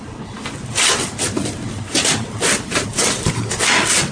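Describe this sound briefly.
Tiling hand tools clinking, tapping and scraping on hard surfaces.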